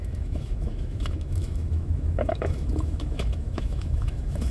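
A person drinking from a plastic water bottle: soft swallows and faint crinkly ticks of the bottle over a steady low rumble.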